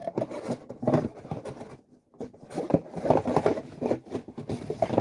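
Cardboard box and paper packaging being handled: irregular scraping, rustling and tapping, with a brief pause about two seconds in.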